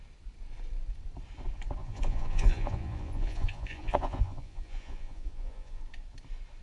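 Mountain bike riding over dirt singletrack, heard from an on-bike action camera. Wind buffets the microphone and tyres run over the ground, with scattered rattles and clicks from the bike over bumps. It gets louder about one and a half seconds in and is loudest around two and a half seconds in.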